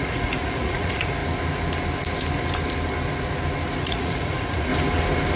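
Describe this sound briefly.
Pliers and small metal battery-terminal pieces clicking and clinking against each other and the battery top.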